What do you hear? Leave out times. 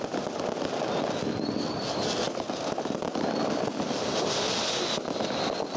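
Dynasty Mayday consumer firework cake firing shot after shot. It makes a dense, irregular run of sharp launch and burst reports that goes on without a break.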